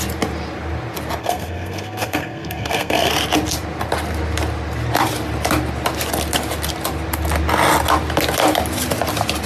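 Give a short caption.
Small clicks, taps and scraping of repair tools and parts being handled on a phone.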